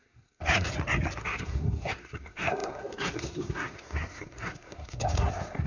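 Agitated, aggressive dog lunging on a leash, making a few short pitched sounds over scuffling, clicking handling noise. The sound starts suddenly about half a second in, after a brief dropout.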